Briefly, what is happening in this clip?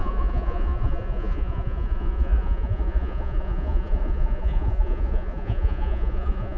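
Elevated subway train running on the overhead tracks.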